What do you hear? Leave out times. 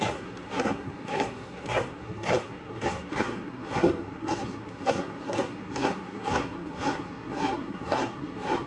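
Fresh coconut being grated by hand: a coconut half is scraped against a serrated floor-mounted coconut scraper.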